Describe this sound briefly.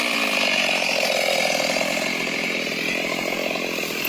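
Chainsaw engine revving and easing off as it cuts, its pitch swinging up and down.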